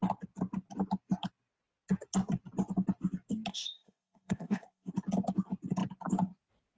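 Typing on a computer keyboard: quick runs of keystrokes in three bursts with short pauses between, and a single last tap near the end.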